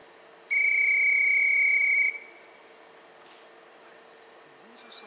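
A railway whistle blown once at a station platform: one steady, loud, high-pitched tone lasting about a second and a half, the kind of whistle blown to signal a train's departure.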